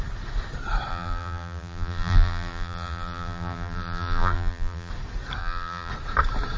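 Paddle strokes in water from a stand-up paddleboard, a splash about every two seconds, over a low rumble of wind on the microphone.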